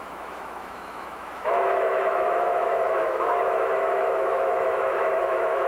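Steam locomotive's chime whistle blown in one long blast of about five seconds: a chord of several steady notes that starts abruptly about one and a half seconds in, over a steady rumbling noise from the train.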